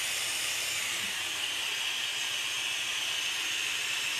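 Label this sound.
air valve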